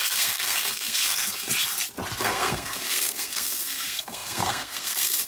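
Baked floral foam crunching and crumbling as hands squeeze it and press it into a pile of dry, powdery fragments. There are a few dull low thumps about two seconds in and again near the end.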